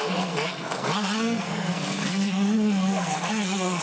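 Enduro dirt bike engine revving unevenly, its pitch rising and falling as the throttle is worked, while the bike is stuck in deep mud.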